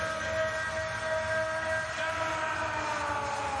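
A man's voice holding one long, drawn-out 'ooh' that sinks slowly in pitch, with steady crowd noise beneath.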